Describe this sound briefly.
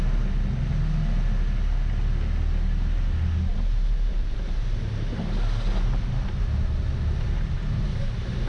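A sportfishing boat's diesel engines running hard, with churning water around the stern and wind buffeting the microphone: a loud, steady low rumble.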